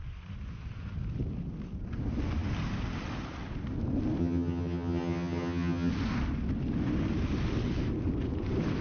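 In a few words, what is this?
wind noise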